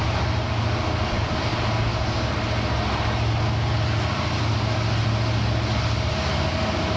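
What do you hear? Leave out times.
Diesel-electric locomotives of a loaded coal train running past close by: a steady, loud diesel engine drone over the rumble of the train.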